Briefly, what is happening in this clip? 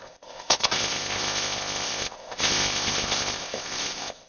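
Sandpaper rubbed by hand along a wooden axe handle in runs of quick back-and-forth strokes, with short pauses between runs, to strip the handle's factory coating.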